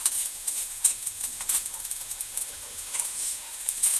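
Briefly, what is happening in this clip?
Cubed potatoes sizzling in a metal kadhai over a gas flame, with a steady hiss, while a metal spatula scrapes and clinks against the pan as they are stirred.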